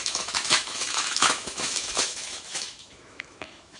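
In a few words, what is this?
card pack wrapper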